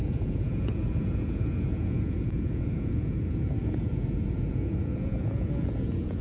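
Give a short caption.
Jet airliner cabin noise heard at a window seat.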